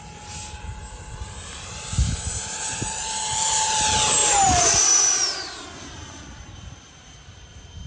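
Freewing L-39 radio-controlled jet's electric ducted fan (Wemotec fan unit, HET motor, 8S battery) whining on a fast low pass. The steady high whine swells as the jet approaches, is loudest about four and a half seconds in, and drops sharply in pitch as it flashes by, then fades to a thinner whine as it climbs away.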